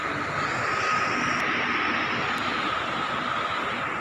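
Steady rushing mechanical noise with a constant high whine running through it.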